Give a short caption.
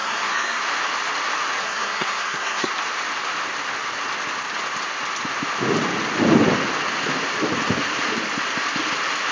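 Heavy rain falling steadily.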